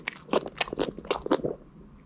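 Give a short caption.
Boston terrier chewing a hard little duck-bone treat.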